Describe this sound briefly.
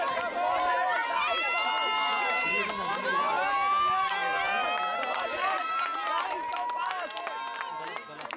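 A group of young people talking and calling out over one another, many voices overlapping without a break.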